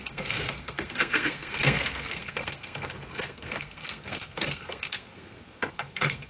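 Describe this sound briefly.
Irregular small clicks and taps of a Phillips screwdriver working screws out of a Dell Inspiron N5110 laptop's plastic bottom case, with small screws being set down on the table.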